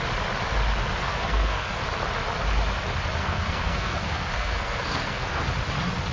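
Chips deep-frying in a pan of hot oil: a steady sizzle with a low rumble underneath.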